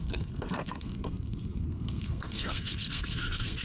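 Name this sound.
hand rubbing rock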